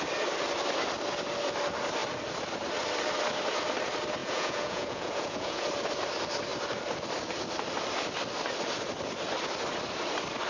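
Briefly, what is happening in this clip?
Passenger train rolling at speed, heard from the open side of a moving coach: wheels running over the rails with a clickety-clack and a steady rush of running noise.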